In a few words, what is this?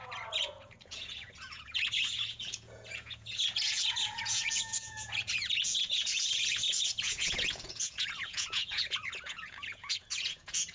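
budgerigar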